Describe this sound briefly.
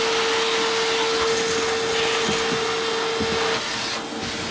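Shop vacuum running steadily with a constant whine, sucking up dirt and debris from a floor.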